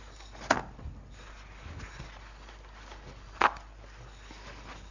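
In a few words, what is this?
knock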